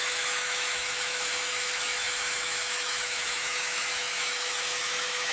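Handheld electric angle grinder running steadily: a continuous motor whir with a thin steady hum.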